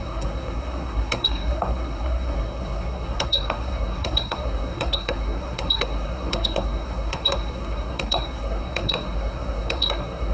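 Control-panel buttons on a Blue Evolution S+ steam-vacuum cleaner pressed about ten times in a row, each press a click with a short high beep, stepping the amount of hot water released. A steady hum from the machine runs underneath.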